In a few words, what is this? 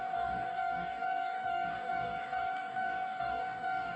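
crossing bell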